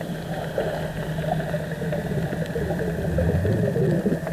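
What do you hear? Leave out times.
Underwater ambience on a coral reef: a steady low engine hum carried through the water.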